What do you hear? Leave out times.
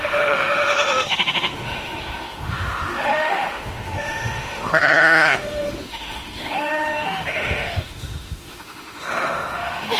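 A herd of goats bleating, many wavering calls overlapping.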